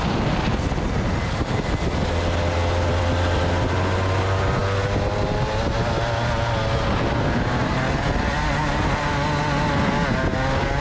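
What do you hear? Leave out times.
Two-stroke kart engine heard from the driver's seat, revving up and down as the kart accelerates out of the bends and lifts off into them, its pitch rising and falling several times.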